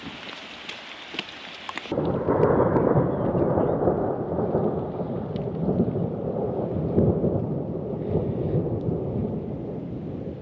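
Summer rain: scattered drops ticking for about two seconds, then an abrupt switch to a much louder, muffled rushing noise of heavy rain that carries on to the end.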